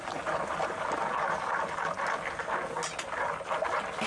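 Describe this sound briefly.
Metal ladle stirring sauce in a stainless steel pot, the liquid swishing.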